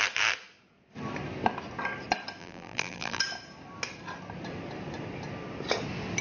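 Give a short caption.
Cordless drill's keyless chuck clicking and ratcheting as it is tightened on a rivet's steel stem.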